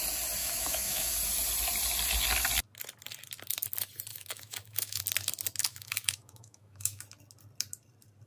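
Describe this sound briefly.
Water pouring from a plastic bottle into a plastic cup.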